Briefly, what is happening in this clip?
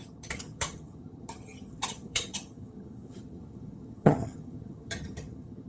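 Irregular clinks and light knocks of a stainless-steel mixer-grinder jar against a pan as ground coconut-spice paste is scraped out of it.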